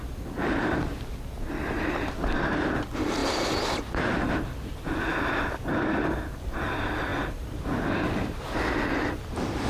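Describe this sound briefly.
A person breathing inside a full-face motorcycle helmet close to the microphone.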